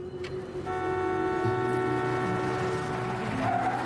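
Car horn held in one steady blast of nearly three seconds, starting about a second in, with a car's engine running underneath.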